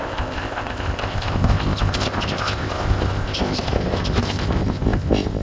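Mountain bike riding down a downhill trail: wind buffets the GoPro's microphone in a loud low rumble, and the tyres and bike rattle and knock over the rough ground. The noise builds over the first second or so as the bike picks up speed, then holds steady.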